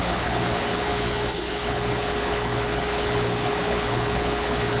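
Steady industrial machinery running: an even hiss with a constant whine and a low hum that pulses on and off under a second apart. A brief extra hiss comes about one and a half seconds in.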